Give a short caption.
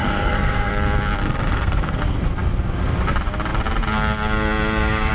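Yamaha RX-King two-stroke single-cylinder engine running at a steady cruising note while riding, with wind rumble on the microphone.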